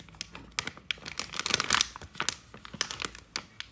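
Soft plastic pack of makeup remover wipes crinkling and clicking as it is handled and a wipe is pulled out through its opening, with a denser spell of crinkling about two seconds in.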